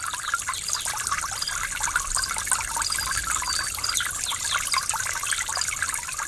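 Running, trickling water, a dense steady splashing with many short high chirps through it. It swells up at the start and fades away at the end.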